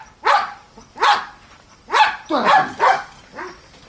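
Belgian Malinois barking over and over: a run of about seven short, sharp barks, roughly two a second and spaced unevenly.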